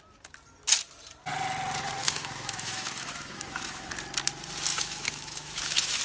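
Dry firewood twigs and branches crackling and clicking as they are handled, with one sharp snap about a second in. About one and a half seconds in, a steady background noise with a low hum starts abruptly.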